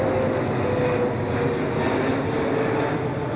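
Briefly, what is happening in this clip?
Boeing 777 jet engines on approach with the landing gear down, passing low overhead.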